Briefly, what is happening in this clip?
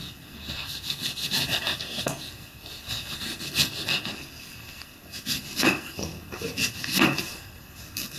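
Kitchen knife slicing tomatoes on a wooden log-slice cutting board: the blade cuts through the skin and taps and scrapes on the wood in a run of short strokes.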